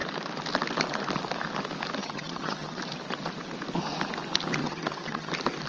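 Steady rain falling on a lake: a dense patter of many small drop ticks over a soft hiss.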